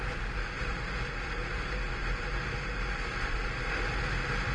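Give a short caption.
Peugeot Vivacity 50cc scooter engine, derestricted with a changed variator and rollers, running at a steady cruise with an unchanging pitch.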